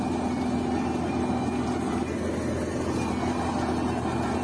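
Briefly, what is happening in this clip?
Tractor-driven threshing machine running steadily while threshing mustard: a constant loud mechanical drone with a steady hum.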